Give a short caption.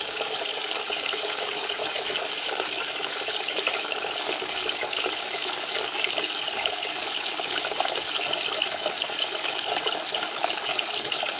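Water running steadily from a bath tap, pouring into a tub as it fills.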